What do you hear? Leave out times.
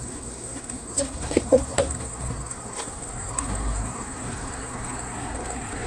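Crickets chirping steadily, with faint scattered clicks of metal from an air-conditioner condenser being pulled apart by hand.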